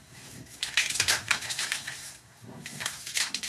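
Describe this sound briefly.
Plastic bottles crackling and crunching as they are squeezed between the rollers of a historic laundry mangle, in irregular bursts.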